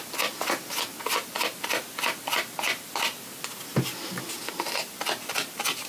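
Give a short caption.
Fine-tip glue bottle dabbed along the edges of a cardstock tag.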